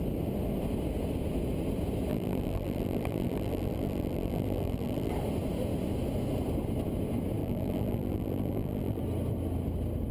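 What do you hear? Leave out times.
Steady drone of a single-engine Cessna's piston engine and propeller, heard from inside the cabin.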